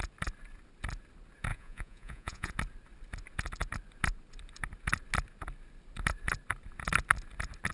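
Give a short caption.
Mountain bike rattling and clattering over stony quarry ground.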